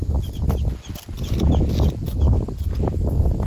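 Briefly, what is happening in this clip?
Irregular scratching and scraping of a wire-loop clay carving tool cutting grout lines into a soft cement rock-pattern facing, in short strokes, over a low uneven rumble.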